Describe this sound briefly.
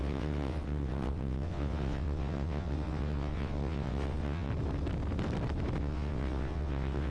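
Heavy wind rush buffeting the microphone of a rider moving at road speed.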